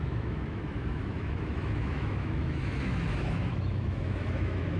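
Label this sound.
crow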